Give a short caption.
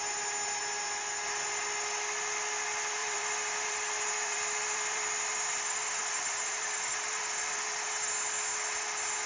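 MPCNC spindle running at full speed while a single-flute end mill cuts a profile in 6061 aluminium plate. It is a steady, high-pitched machining whine mixed with the noise of chips being cut.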